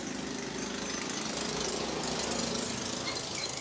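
A small motorbike engine running close by on the street, getting louder toward the middle and easing off near the end.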